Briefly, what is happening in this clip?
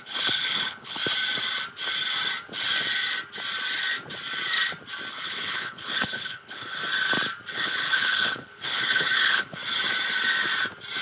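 Wood lathe running with a steady whine while a turning tool cuts the spinning wood in short repeated passes.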